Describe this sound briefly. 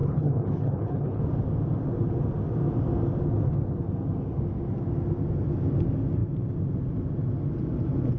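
Car running at road speed, heard from inside the cabin: a steady low drone of engine and tyre noise.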